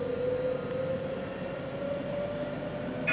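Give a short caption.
Electric tram running on street track: the traction motor whine rises slowly in pitch as it gathers speed, over a steady rumble of wheels on rails.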